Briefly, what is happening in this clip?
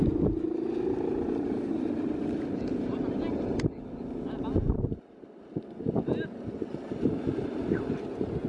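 Steady drone of a Balinese kite's bow hummer (guangan) vibrating in the wind.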